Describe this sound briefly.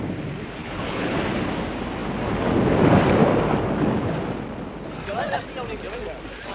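Sea surf washing in: two long swells of rushing noise that rise and fall.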